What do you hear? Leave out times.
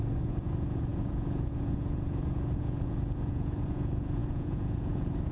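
Kawasaki Vulcan Mean Streak's V-twin engine running steadily at freeway speed under a rush of wind.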